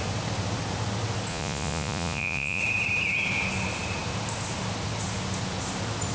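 Woodland ambience: a low steady hum, with one high, even call lasting about a second and a half, starting a little over two seconds in. The roosting turkey is not heard gobbling.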